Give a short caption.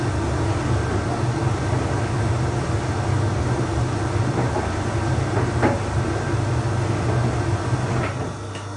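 Heat-pump tumble dryer running, its drum turning with a steady low rumble and occasional light knocks of laundry dropping inside.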